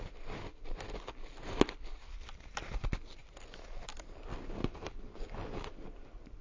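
Close-miked biting and chewing of a mouthful of colourful shaved ice: irregular crisp crunches and crackles as the ice breaks between the teeth.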